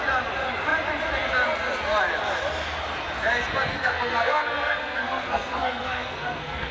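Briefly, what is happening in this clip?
Indistinct chatter of a crowd of spectators, voices overlapping with no clear words, over a steady low rumble.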